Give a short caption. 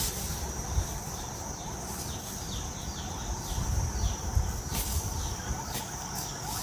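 Hands picking and pulling pepper elder plants from wet soil: rustling leaves and snapping stems.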